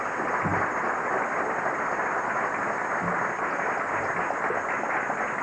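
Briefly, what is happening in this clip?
Audience applauding.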